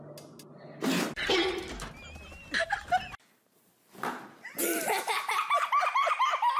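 A person laughing in a long run of quick, pitched bursts, starting about four and a half seconds in.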